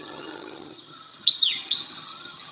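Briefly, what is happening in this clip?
A small long-tailed songbird singing.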